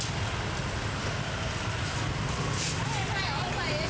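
Steady low rumble of street traffic, with people talking nearby, mostly near the end, and a few brief sharp clicks.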